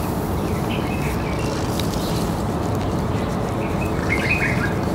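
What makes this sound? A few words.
bird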